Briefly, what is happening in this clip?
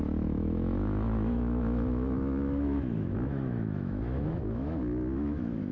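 2023 Husqvarna FC450's single-cylinder four-stroke engine revving up and down while being ridden on a motocross track.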